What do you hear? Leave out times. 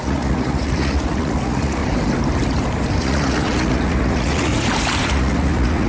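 Wind buffeting the microphone: a steady low rumble, with brief higher hissy gusts now and then.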